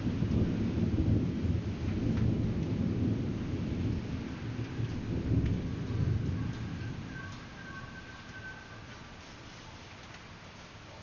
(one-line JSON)
{"title": "Rende 2nd Rd., Bade Dist. - Thunderstorms", "date": "2017-07-11 15:10:00", "description": "Thunderstorms\nZoom H6", "latitude": "24.94", "longitude": "121.29", "altitude": "141", "timezone": "Asia/Taipei"}